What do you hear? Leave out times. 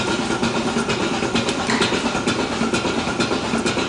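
Milking-parlour machinery running steadily: a constant mechanical hum with a thin high tone in it, the sound of the milking system's vacuum equipment.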